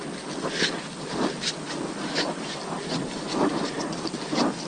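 Footsteps on a leaf-strewn dirt trail at a steady walking pace, about one to two steps a second.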